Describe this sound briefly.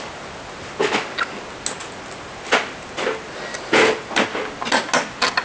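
LEGO plastic bricks clicking and clattering as hands fit and pull pieces on a build: irregular light clicks.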